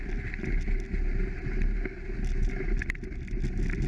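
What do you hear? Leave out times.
A small sled sliding and scraping over snow, with a deep rumble, wind noise, and frequent knocks and rattles close to the camera riding on it. The noise changes abruptly several times.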